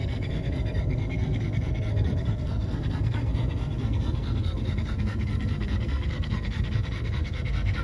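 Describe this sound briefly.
A dog panting steadily and rhythmically inside a moving car, over the steady low rumble of road and engine noise.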